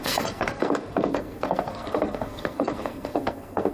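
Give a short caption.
Footsteps of several people walking on a hard floor, a quick, irregular run of steps.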